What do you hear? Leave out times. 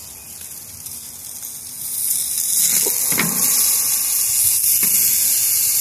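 Pork and chicken sizzling on hot barbecue grill grates.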